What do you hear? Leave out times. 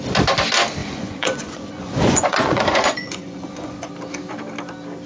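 Milling machine table clamp hardware worked by hand.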